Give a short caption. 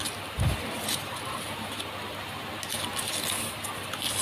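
Plastic gift ribbon crinkling and rustling as it is folded and woven by hand, in short irregular crackles, over a faint steady hum.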